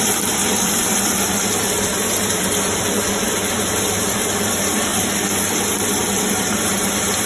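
Chopped tomatoes and onion frying in hot oil in a pan with a steady hiss, over a constant low hum.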